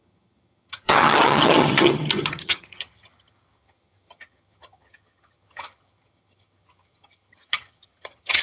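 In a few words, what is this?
pistol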